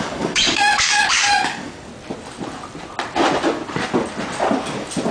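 Two greyhounds playing tug-of-war over a plush toy: a burst of high-pitched squeaks about half a second in, then short, rough growls and scuffling as they pull.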